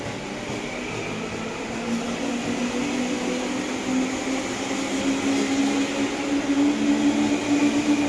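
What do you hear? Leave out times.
JR East 211 series electric train pulling out and accelerating past.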